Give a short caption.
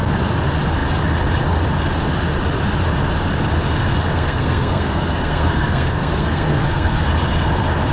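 Steady, loud rush of wind and road noise on a GoPro microphone while riding a motorcycle, with the bike running underneath.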